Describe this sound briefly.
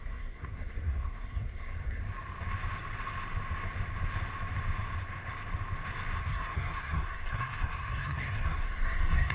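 Mountain bike riding along a dirt singletrack: wind buffeting the helmet camera's microphone over the tyres rolling on the trail, with a steady whir throughout.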